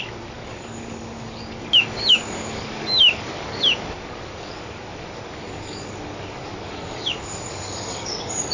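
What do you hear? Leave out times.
Birds calling in the open: many faint high chirps throughout.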